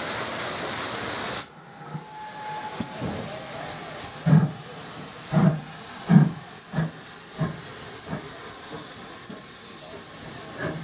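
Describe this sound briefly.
GWR pannier tank locomotive 9600 standing in steam with a steady hiss.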